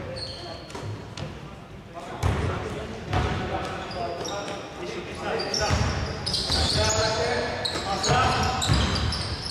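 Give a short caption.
A basketball dribbled and bouncing on a hardwood court, with sneakers squeaking and players calling out, all echoing in a large, nearly empty arena.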